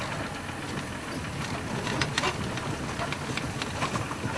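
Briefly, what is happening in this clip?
Game-drive vehicle's engine running steadily at low revs as it moves off slowly, with scattered clicks and knocks from the vehicle crossing rough ground.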